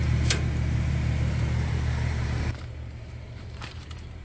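A circuit breaker snapping on with a single sharp click about half a second in, over a loud, steady, low mechanical hum. A little before three seconds in the hum stops and quieter sound with a few faint taps follows.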